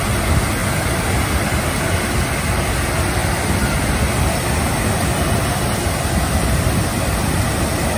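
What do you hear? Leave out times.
A steady, even rushing noise with no distinct events, holding the same level throughout.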